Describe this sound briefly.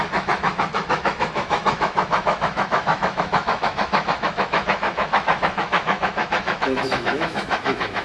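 Steam train running with a fast, even beat.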